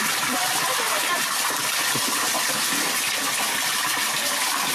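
A steady stream of water pouring and splashing into a large stainless-steel basin already full of water.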